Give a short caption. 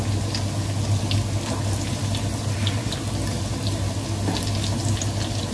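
Breadcrumb-coated tempeh-and-egg pieces deep-frying in hot oil: a steady sizzle with scattered pops and crackles over a low hum.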